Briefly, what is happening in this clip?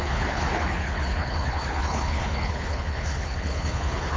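EMD GP30 locomotive's 567 diesel engine running.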